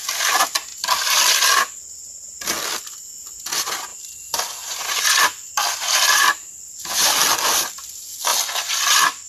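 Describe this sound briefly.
A steel plastering trowel scraping and rubbing cement mortar onto the base of a masonry wall, in many short irregular strokes with occasional sharp clicks.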